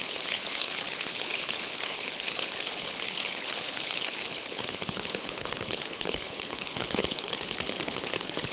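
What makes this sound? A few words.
rain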